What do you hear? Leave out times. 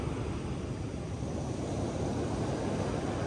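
Sea surf, waves washing in and drawing back.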